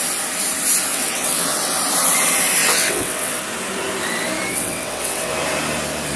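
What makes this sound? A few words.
vacuum cleaner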